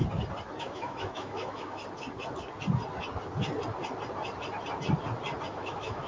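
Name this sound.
silence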